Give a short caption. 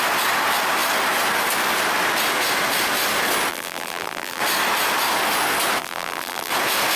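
R32 subway train of stainless steel cars running over a steel bridge: a loud, steady rumble of wheels on rail with a clickety-clack of rail joints.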